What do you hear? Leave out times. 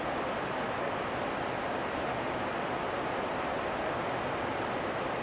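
Steady rushing air noise on the flight deck of a Boeing 747-400ERF in cruise at about 39,000 ft, an even hiss that does not change.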